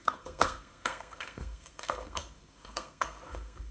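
Light, scattered clicks and taps of small plastic items being handled on a work mat: a plastic syringe set down and a small bottle's cap being put back on.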